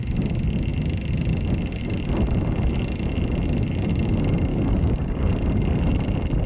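Small two-stroke gasoline engine of a JR Ergo radio-controlled helicopter with a BH Hanson exhaust, running steadily at low speed while the rotor blades stay still, with wind buffeting the microphone.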